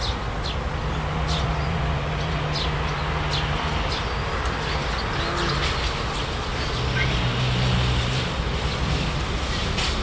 Звуки птиц, велосипедист, атмосферные звуки
Запись ZoomH2n
Kostiantynivka, Donetska oblast, Ukraine